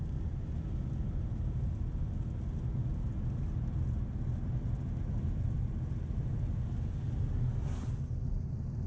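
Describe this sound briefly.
Nissan Navara D40 pickup heard from inside the cabin while driving: a steady low drone of engine and road noise, with tyre hiss from the wet road.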